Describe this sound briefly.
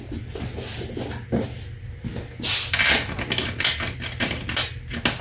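Hand work on a vehicle seat: irregular clicks and taps of bolts and tools, with a few louder rustling scrapes of the vinyl seat cover being handled, over a low steady hum.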